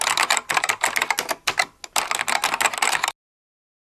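Computer keyboard typing: a quick, uneven run of key clicks that stops about three seconds in.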